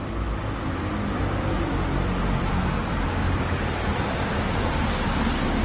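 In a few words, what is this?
traffic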